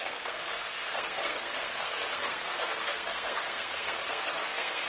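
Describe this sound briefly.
Steady, even hiss of background noise, like rain, with faint scattered ticks.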